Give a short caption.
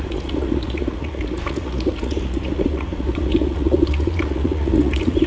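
Red fish curry simmering in a stainless steel pot, bubbling with a steady run of small pops.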